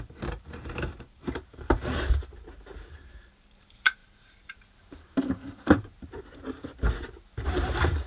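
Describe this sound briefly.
Cardboard box being handled and turned over on a workbench: irregular rubbing and scraping of cardboard.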